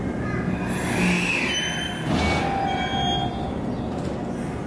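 JR 383-series electric train pulling slowly out of the station, its wheels squealing on the rails under a low running rumble. The squeal wavers in pitch, strongest about a half to one and a half seconds in.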